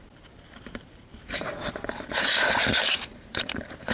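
Crunching and scraping close to the microphone: a dense stretch of about a second and a half in the middle, then a few short crackles near the end.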